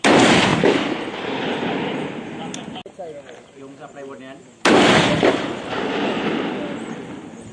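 Two shots from a Barrett .50-calibre rifle with a muzzle brake, about four and a half seconds apart. Each is a loud report followed by a long rolling echo that dies away over two to three seconds.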